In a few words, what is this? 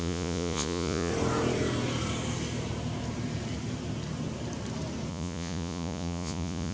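motor vehicle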